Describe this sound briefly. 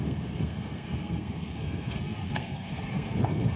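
Hyundai 210 crawler excavator working loose soil: its diesel engine runs steadily under load.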